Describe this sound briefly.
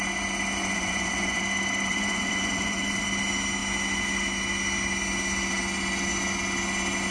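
Aircraft engine heard from on board, running steadily with a constant high whine over a low rumble as the aircraft comes in low over the runway.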